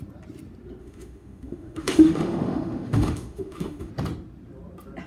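A small dog nosing at a tennis ball can and its balls: a noisy scuffling rattle about two seconds in, a dull knock a second later, and a few light clicks near the end.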